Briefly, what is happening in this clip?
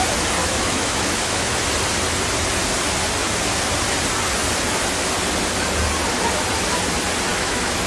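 Floodwater rushing in a fast torrent through a street, making a steady, even noise.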